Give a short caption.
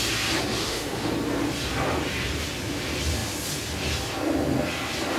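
Electric pet grooming clipper running with a steady low hum. Over it a loud hiss that swells and fades as the blade passes through the dog's coat.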